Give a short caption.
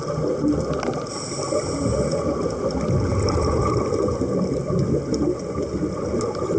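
Scuba regulator breathing underwater.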